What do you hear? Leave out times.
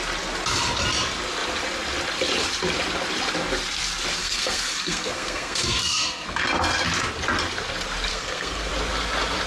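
Kitchen tap running steadily into a sink while dishes are scrubbed by hand with a sponge.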